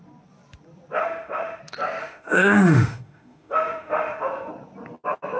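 A dog barking repeatedly in short barks, in clusters of two or three, with one louder, longer call falling in pitch about halfway through.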